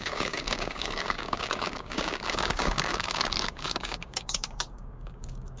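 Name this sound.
plastic bag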